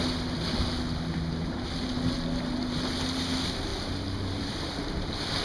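Wind buffeting the microphone over choppy open water, with a low steady hum that drops away about three and a half seconds in.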